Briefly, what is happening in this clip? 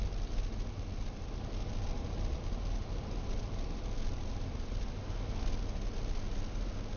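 Car driving at road speed, heard from inside the cabin: a steady low rumble of tyres and engine.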